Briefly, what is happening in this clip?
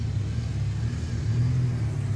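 Police motorcycle engines running, one revving and pulling away.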